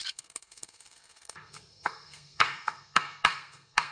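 Kitchen knife chopping crushed garlic on a wooden cutting board. From about two seconds in come repeated sharp chops, two to three a second, after a brief ringing note at the very start and a few light clicks.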